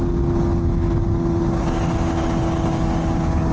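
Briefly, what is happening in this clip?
BMW M1000RR inline-four engine under way.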